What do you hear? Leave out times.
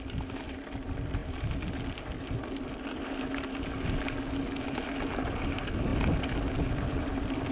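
Wind buffeting the microphone and tyre noise from a mountain bike being ridden, with a steady low hum underneath.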